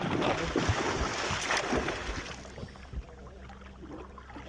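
Water splashing and churning at the side of the boat as a musky thrashes around a large landing net being worked through the water, loudest for the first two seconds or so, then dying down.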